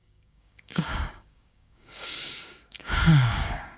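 A man breathing out heavily in three breathy sighs, the last one voiced and falling in pitch.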